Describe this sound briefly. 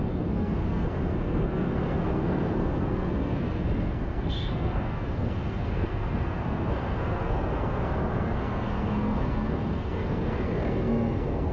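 Steady road noise of a moving vehicle: an engine running at an even pace under a constant rumble of wind and tyres, with no breaks.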